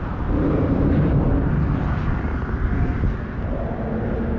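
Wind buffeting the microphone: a steady low rumble with no clear tones or knocks.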